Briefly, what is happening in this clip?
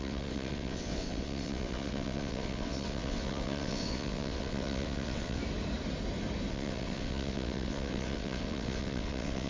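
Freight train cars (tank cars and hoppers) rolling steadily past: a continuous loud rumble and clatter of steel wheels on the rails that holds an even level throughout.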